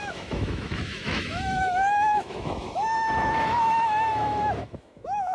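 A man yelling in long, held cries as he rides an inflatable tube down a giant slide, over the steady rushing noise of the ride.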